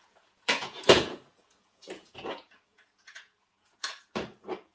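Tabletop handling noises while unwrapping a handheld infrared thermometer: two knocks about a second in, the second the loudest, like scissors being put down on the table, then scattered light clicks and rustles of plastic wrap and a few sharper knocks near the end.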